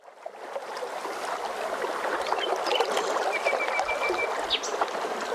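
Water rushing and splashing along the hull of a moving boat as its wake churns, fading in at the start and then running steadily. About midway comes a brief run of high pips.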